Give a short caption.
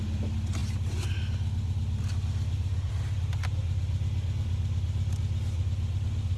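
A vehicle engine idling steadily, a low even hum, with a few light clicks and taps over it.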